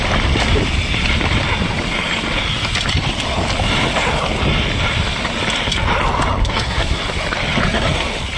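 Mountain bike riding fast down a dirt forest trail: a steady rumble of tyres and wind on the microphone, with scattered clicks and rattles as the bike runs over stones and roots.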